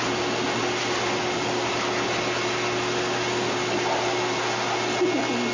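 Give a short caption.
Blower of a self-serve dog wash station, drying a wet puppy: a steady rush of air with a low motor hum.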